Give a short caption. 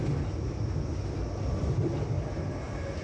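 Class 180 Adelante diesel-hydraulic multiple unit's Cummins engines running with a steady drone.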